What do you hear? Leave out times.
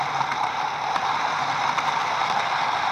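HO-scale model train running along the track, heard from a camera riding on it.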